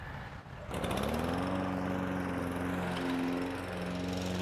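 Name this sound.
lawn mower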